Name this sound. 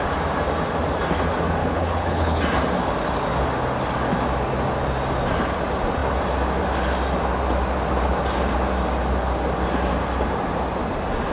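steam train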